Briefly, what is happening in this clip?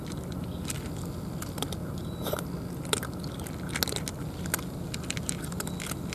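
Cats chewing and crunching dry kibble, with many short irregular crunches over a steady low drone.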